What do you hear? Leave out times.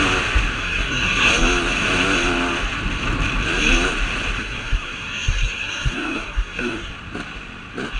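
KTM 250 SX two-stroke motocross engine revving hard, its pitch rising and falling over and over through the gears.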